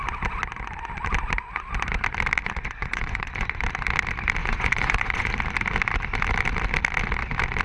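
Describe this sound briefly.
A radio-controlled car driving through snow, heard from a camera on board: its motor runs and whines, rising and falling with the throttle, over a steady rough rumble of tyres and chassis.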